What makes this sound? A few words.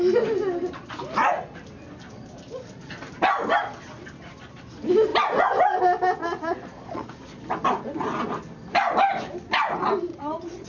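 puppy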